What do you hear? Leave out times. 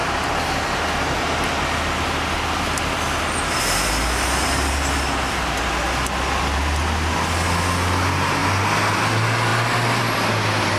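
Steady city street traffic: car and bus engines running and tyres on a wet road, a continuous haze of noise with a shifting low engine hum.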